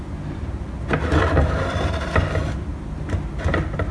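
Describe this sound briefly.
A figure's display base being pushed round by hand on a wooden tabletop, scraping in about four short goes.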